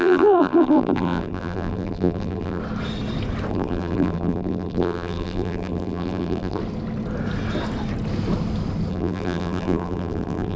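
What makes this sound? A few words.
man's voice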